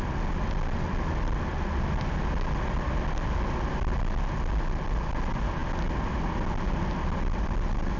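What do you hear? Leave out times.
Mercedes-Benz 190D 2.5's five-cylinder OM602 diesel engine and tyre noise, a steady low drone heard from inside the car while it cruises at constant speed.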